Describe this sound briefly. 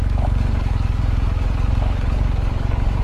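BMW R1200GS boxer-twin engine running while under way.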